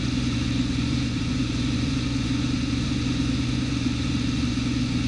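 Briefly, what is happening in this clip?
Cessna 210's six-cylinder piston engine and propeller running steadily in flight, a constant drone heard inside the cabin.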